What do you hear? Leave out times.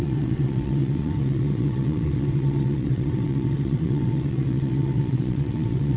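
Steady cabin roar of a Boeing 757-200 in flight, heard from inside the passenger cabin: engine and airflow noise.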